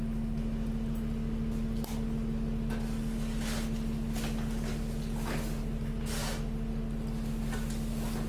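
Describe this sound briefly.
Hydraulic garbage press running with a steady hum from its power unit while the mixed household waste in the chamber is compacted, crackling and snapping irregularly.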